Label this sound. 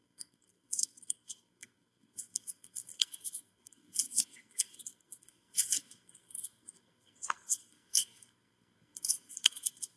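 knife cutting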